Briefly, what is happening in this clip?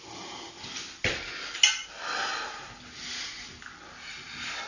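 A man breathing hard from exertion.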